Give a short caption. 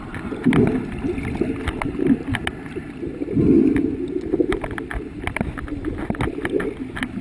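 Muffled water sound picked up by a camera held underwater: irregular low gurgling and swishing of water against the housing, with scattered sharp clicks and crackles.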